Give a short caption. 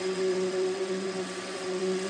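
Electric sander running steadily against the fiberglass hull of a Sunfish sailboat, sanding the gel coat, with a motor hum under a rough sanding noise that swells and fades as the pad moves.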